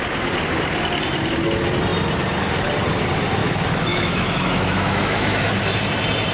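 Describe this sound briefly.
Steady street noise of a crowded market, a mix of traffic and running vehicle engines.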